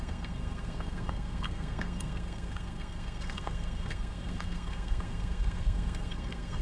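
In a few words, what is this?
car horn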